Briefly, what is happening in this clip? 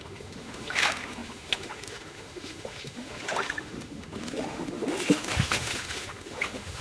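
Someone wading in shallow water among dry reeds and grass: scattered soft splashes and rustling of grass stems.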